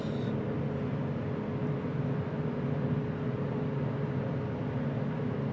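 Steady mechanical hum with a constant mid-pitched tone running under it, with no shots.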